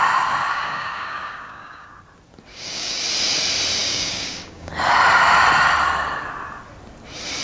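A woman breathing slowly and deeply in a yoga stretch: two full breaths, each a long breathy exhale followed by a higher, hissing inhale.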